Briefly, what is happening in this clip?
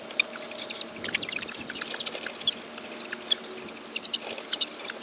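A flock of young chickens peeping and chirping, many short high calls overlapping.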